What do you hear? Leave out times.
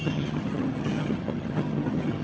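Freight train of tank cars rolling steadily past, the wheels clattering over the rail joints.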